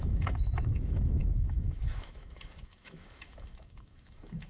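Spinning reel clicking fast and evenly as a hooked fish is played and reeled in. A low wind rumble sits under it for about the first two seconds.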